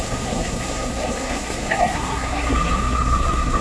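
A Tata vehicle's engine running steadily at low speed, heard from inside the cab. A short falling tone sounds about two seconds in, followed by a thin, wavering high tone near the end.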